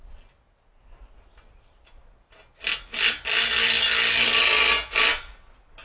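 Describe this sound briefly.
Handheld power driver running in bursts, tightening the bolts of a sawmill track's end stops.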